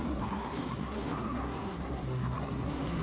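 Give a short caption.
Small motorboat's engine running steadily while under way, a constant low hum, with wind buffeting the microphone and a few brief splashes or gusts.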